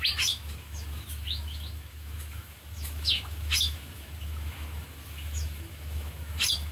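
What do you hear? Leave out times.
Small aviary birds calling: short, sharp chirps and call notes from several birds, scattered irregularly, over a steady low hum.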